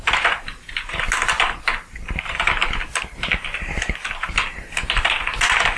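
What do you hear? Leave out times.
Typing on a computer keyboard: quick runs of key clicks broken by short pauses.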